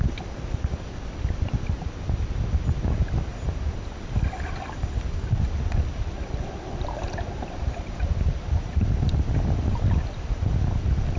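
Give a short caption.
Muffled underwater ambience picked up by a submerged camera: an uneven low rumble of moving water and surge against the housing, with a few faint clicks.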